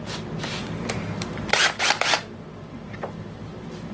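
Metal hand tools clicking and clattering as they are handled, a few short sharp knocks with a louder cluster of three about two seconds in.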